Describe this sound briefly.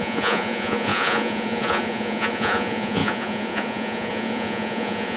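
A motor hums steadily under scattered sharp nail-gun shots.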